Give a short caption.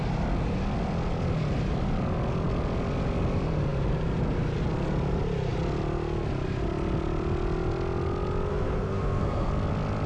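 Kawasaki KX250 dirt bike engine running under way, its revs rising and falling over and over.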